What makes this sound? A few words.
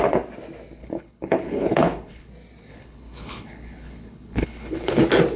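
popcorn popper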